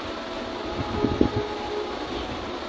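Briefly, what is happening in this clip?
Steady whir and hiss of an electric fan running in the room.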